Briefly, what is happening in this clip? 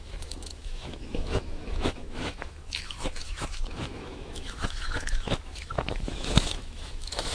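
Repeated crunching bites and chewing of a cake made of ice: hard, crackly crunches as teeth break through the frozen layer.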